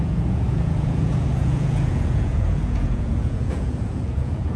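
Road traffic: vehicle engines running close by, a steady low rumble, with a few faint clicks near the end.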